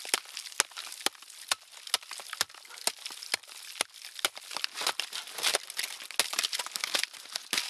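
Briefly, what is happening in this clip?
Tomahawk chopping small pieces of kindling.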